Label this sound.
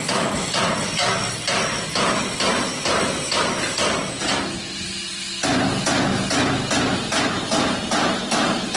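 hammer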